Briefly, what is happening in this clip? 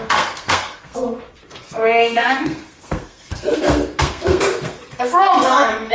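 Children's voices talking and chattering.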